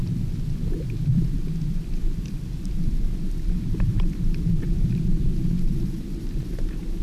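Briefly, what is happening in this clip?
Underwater ambience heard through a GoPro's waterproof housing: a steady low rumble of moving water, with a few faint scattered clicks.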